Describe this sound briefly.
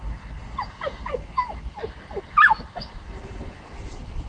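A puppy giving a run of short yips and whimpers, many falling in pitch.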